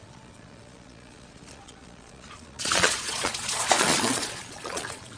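A German Shepherd puppy entering a swimming pool: a burst of water splashing and sloshing starts about two and a half seconds in and lasts about two seconds, with a few smaller sloshes after.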